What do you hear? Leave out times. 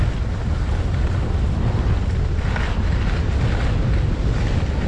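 Wind buffeting a GoPro's microphone while skiing downhill, with skis scraping over groomed snow.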